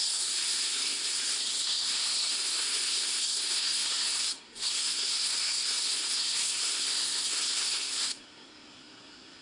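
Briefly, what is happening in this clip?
Plasma cutter cutting through a steel truck frame rail: a loud, steady hiss that stops briefly a few times as the trigger is let off and the cut resumes.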